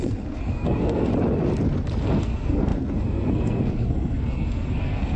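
Wind rushing over a camera microphone on a moving bicycle: a steady low rumble.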